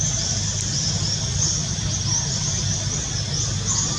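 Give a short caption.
Forest ambience: a steady, high-pitched, densely pulsing insect chorus over a low rumble, with a few faint bird chirps.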